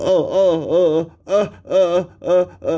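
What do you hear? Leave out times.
A man's voice making wordless sounds in a run of short, pitched notes with a wavering pitch, like a hummed or sung build-up of suspense before a reveal.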